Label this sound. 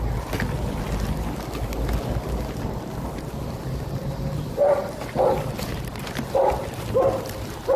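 dog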